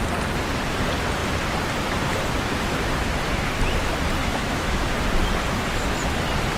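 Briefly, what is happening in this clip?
Steady rush of a flowing stream, an even hiss of water, with a few faint, brief high chirps.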